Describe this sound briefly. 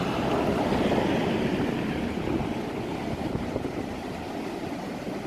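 Fast-flowing floodwater rushing past a bridge's piers.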